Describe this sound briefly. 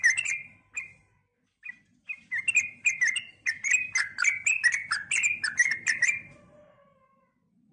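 Yellow-vented bulbul singing.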